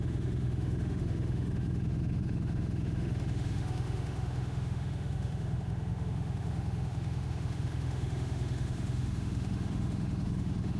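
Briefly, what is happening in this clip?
BMW F800GS parallel-twin engine idling steadily through an aftermarket LeoVince carbon slip-on silencer.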